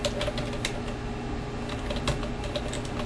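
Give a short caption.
Computer keyboard being typed on: a quick, irregular run of key clicks over a faint steady low hum.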